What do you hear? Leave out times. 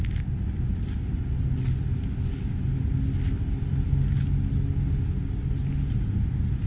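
Steady low rumble, with faint light ticks scattered through it.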